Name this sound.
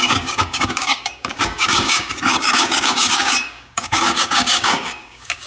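pliers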